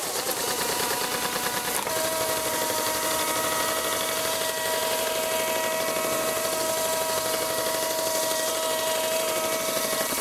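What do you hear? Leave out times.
WerkMaster Scarab handheld concrete grinder running on a wet concrete floor, its 100-grit resin pads working pore filler densifier into the surface.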